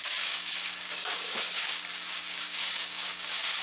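Thin plastic bread bag crinkling and rustling as it is opened and a stack of sliced bread is pulled out, with a couple of sharp clicks near the start.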